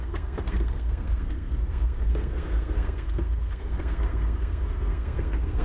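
Mountain bike riding down a dirt and gravel trail: a steady low rumble of wind on the microphone and tyres on the ground, with scattered clicks and rattles from the bike.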